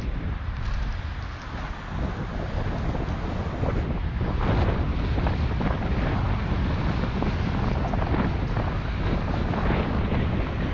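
Wind buffeting the microphone: a loud, steady low rumble that flutters unevenly, easing for a moment about two seconds in.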